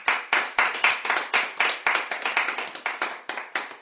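Hand clapping from a small group, one pair of hands close and loud, at about four claps a second.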